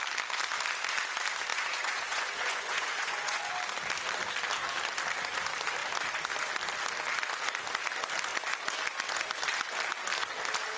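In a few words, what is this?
applause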